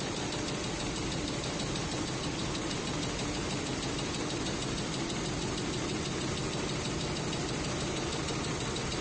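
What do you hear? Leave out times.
LK69 cotton comber running in a spinning mill: a loud, steady mechanical din with a low hum.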